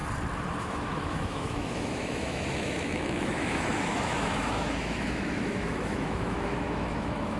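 Road traffic noise: a steady rumble of vehicles, with one vehicle passing that swells and fades about three and a half seconds in, over a low steady hum.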